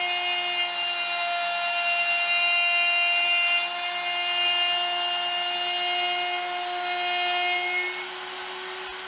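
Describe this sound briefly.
Quarter-inch Hercules electric die grinder, mounted as a lathe tool post grinder, running at a steady high whine as its wheel grinds the point of a punch, holding speed without bogging down.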